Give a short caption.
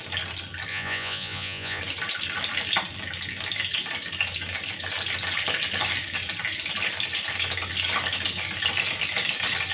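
Cooking oil heating in a kadai, a faint crackling sizzle that grows steadily louder as the oil comes up to frying heat.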